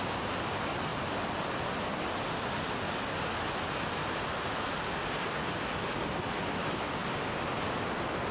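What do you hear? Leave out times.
Niagara Falls and the river rapids at its brink: a steady, loud rush of falling and churning water with no let-up.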